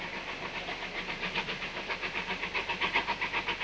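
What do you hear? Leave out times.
Steam locomotive pulling away under power.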